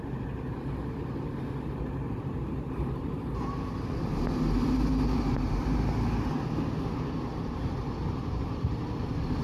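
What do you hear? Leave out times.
MAN TGS 26.320 Euro 5 garbage truck's six-cylinder diesel engine running as the truck manoeuvres and pulls away.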